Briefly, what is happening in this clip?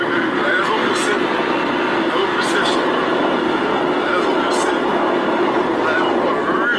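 A man talking outdoors into a phone, his words largely drowned by steady wind noise on the phone's microphone.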